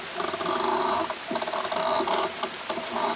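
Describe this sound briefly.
Small waves lapping and gurgling against a catamaran's hull in irregular bursts.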